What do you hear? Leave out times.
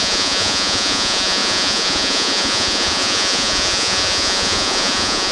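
Eurocopter EC135 rescue helicopter running on the ground during start-up, its twin turbines and spinning main rotor making a steady rushing whine.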